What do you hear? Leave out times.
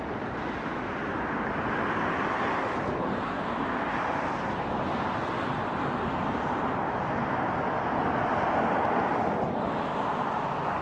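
Jet airliner engines on landing approach.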